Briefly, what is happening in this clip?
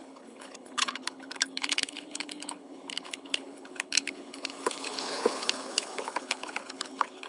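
Scattered clicks, taps and rattles of plastic parts and wiring being handled as a car's tail light bulb holder and lamp assembly are refitted, over a steady low hum.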